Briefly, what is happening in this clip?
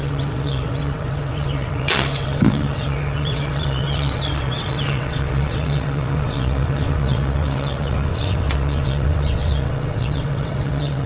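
Two shots from a compound bow fired with a hinge release.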